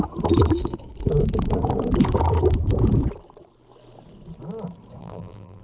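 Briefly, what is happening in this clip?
Muffled underwater rumbling and gurgling picked up by a camera submerged in a creek.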